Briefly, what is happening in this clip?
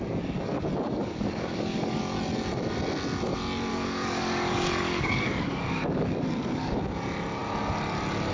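Holden VK Commodore V8 held at high revs through a sustained burnout, its rear tyres spinning and smoking on the pad. The engine note wavers up and down as the throttle is worked, over a steady rush of tyre noise.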